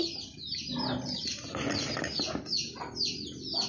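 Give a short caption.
Birds chirping continuously.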